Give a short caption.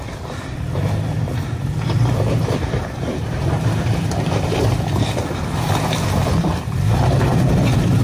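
Toyota Tacoma pickup's engine running at low revs while crawling over rocks, its drone rising and falling with the throttle.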